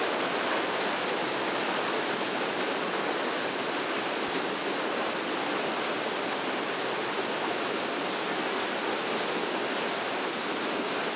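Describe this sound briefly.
Waterfall cascading over rocks and down into a narrow rock fissure: a steady, unbroken rush of falling and churning water.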